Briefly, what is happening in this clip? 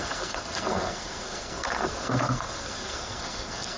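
Cord rubbing as it is wound tightly around the joint of two birch saplings being lashed into a bow, with a few light knocks of the wooden sticks.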